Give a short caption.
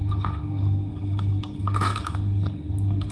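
Spoon clicking and scraping against a plastic yogurt tub and a glass mixing bowl as yogurt is scooped in: irregular short clicks and knocks.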